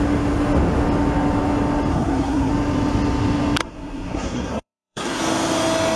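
Steady machine hum with a constant low tone from a Bystronic Xact Smart 160 hydraulic press brake running idle. It drops abruptly a little past halfway, then breaks off into a moment of silence before resuming.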